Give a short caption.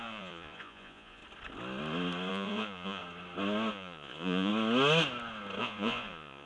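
Husqvarna 125 dirt bike engine being ridden hard, revving up and dropping back again and again as the throttle is worked in short bursts.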